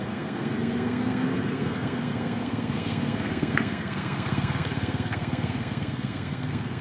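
A motor vehicle's engine running close by with a steady low hum that rises a little in pitch and level about half a second in. A few faint short high chirps sound over it.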